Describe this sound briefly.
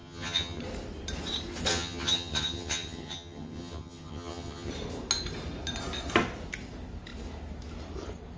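A metal spoon clinks again and again against a ceramic bowl as soup is scooped up and sipped, in short sharp taps, some with a brief ring.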